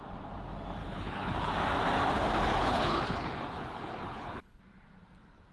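A vehicle passing on the road: its tyre and engine noise swells to a peak about two and a half seconds in and fades, then cuts off abruptly, leaving much quieter background.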